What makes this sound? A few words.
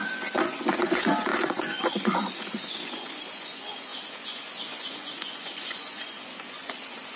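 air rifle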